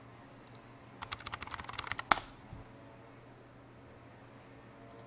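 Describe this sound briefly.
Typing on a computer keyboard.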